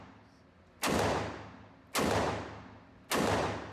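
Taurus Judge revolver firing .410 shotgun shells: three shots about a second apart, each echoing and dying away in an indoor shooting range.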